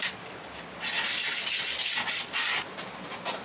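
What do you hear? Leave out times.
A pen being drawn along a metal straightedge on a rusty steel sheet while lines are marked out.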